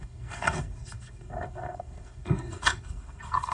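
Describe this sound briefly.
Hands struggling with the stiff snap lid of a plastic Angora watercolor paint case.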